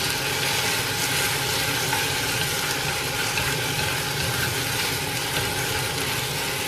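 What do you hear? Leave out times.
Pork and vegetables sizzling in a hot saucepan as sauce is poured in.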